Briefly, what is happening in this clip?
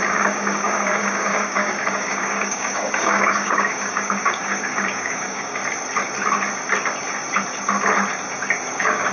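Bathroom tap running steadily into a plastic tub of soapy water in a sink.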